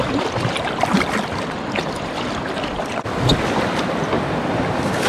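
Kayak paddle strokes dipping and splashing, several times, over a steady rush of moving river water near a rapid.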